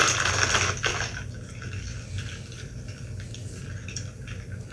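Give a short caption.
A potato chip bag (Miss Vickie's) crinkling as it is handled.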